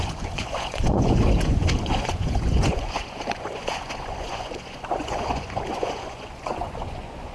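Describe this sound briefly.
Footsteps splashing through shallow water and wet sand, a run of irregular splashes and clicks.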